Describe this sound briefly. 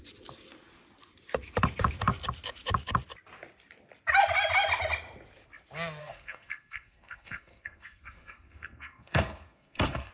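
Farmyard poultry calling.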